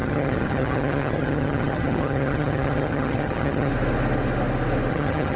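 Diamond DA20 light aircraft's piston engine and propeller droning steadily, heard inside the cockpit: a constant low hum under a dense rushing noise.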